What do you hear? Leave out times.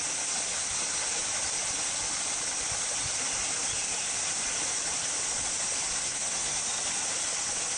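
Shallow rocky stream running steadily over stones and small ledges, an even rushing hiss that never changes.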